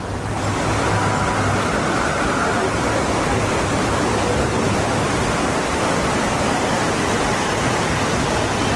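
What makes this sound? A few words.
waterfall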